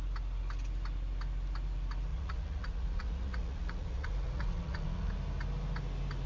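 Semi truck's turn signal ticking steadily, about three clicks a second, over the low drone of the diesel engine and road noise inside the cab.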